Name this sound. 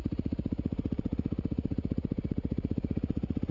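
dirt bike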